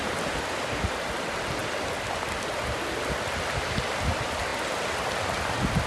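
Steady rushing hiss of a river flowing with broken ice floes and slush, with irregular low rumbles of wind on the microphone.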